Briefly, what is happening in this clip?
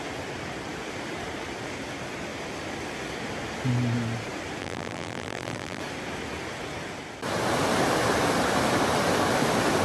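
Steady rush of the McKenzie River's fast-flowing water.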